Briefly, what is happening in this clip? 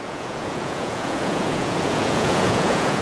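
Ocean waves surging and washing in slow swells.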